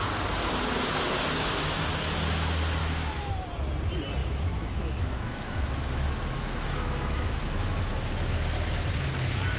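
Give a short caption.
Busy city street ambience: steady traffic noise with people's voices in the background and a heavy low rumble.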